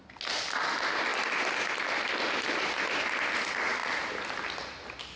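Audience of schoolchildren and teachers clapping, starting suddenly about half a second in and dying away near the end.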